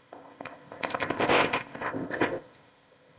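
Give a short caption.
Hands handling coarse filter foam and a small plastic filter holder.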